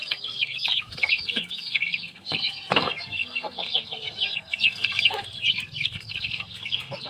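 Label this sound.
chicken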